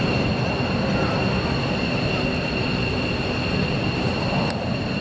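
Jet aircraft engine noise: a steady rumble with a continuous high whine, unchanging throughout.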